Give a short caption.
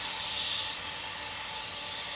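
Diesel locomotives and cars of a freight train running past and drawing away, a steady engine drone and rolling noise that fades gradually.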